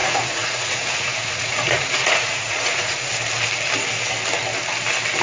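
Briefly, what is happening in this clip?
Chicken pieces sizzling in a non-stick kadai now that the cooking water has fully dried off, the meat starting to catch on the pan.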